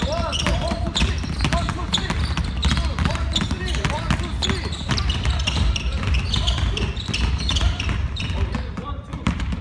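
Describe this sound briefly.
Several basketballs being dribbled at once on a wooden gym floor: a dense, irregular patter of bounces that goes on without a break.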